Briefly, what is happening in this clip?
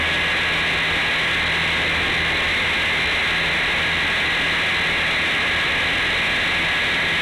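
Align T-Rex 450 electric RC helicopter heard through its own onboard camera's microphone: a loud, steady high whine from the motor and drive over a low drone and noisy rush from the rotors.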